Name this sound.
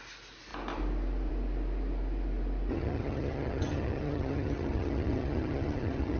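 pet dryer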